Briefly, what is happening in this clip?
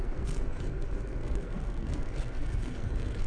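Tissue paper rustling and crinkling in the hands as a tissue-paper-wrapped package is handled and its wrapping picked open, a few short crinkles over a steady low background hum.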